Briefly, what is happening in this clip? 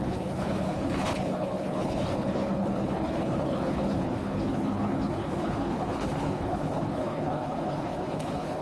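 Ride inside a Mercedes-Benz O530G Citaro articulated bus as it pulls away and accelerates. The engine and drivetrain hum rises in pitch, drops back and rises again, with rattles and an occasional sharp click from the cabin.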